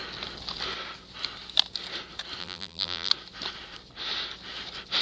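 Footsteps and gear rustle of an airsoft player moving on foot over frost-covered grass, with breathing and a few sharp clicks, close to a camera the player is wearing.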